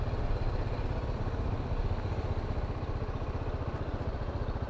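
BMW G310GS's single-cylinder engine running steadily at low revs as the motorcycle rolls slowly.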